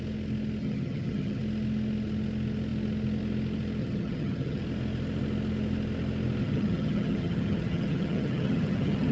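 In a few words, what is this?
tractor engine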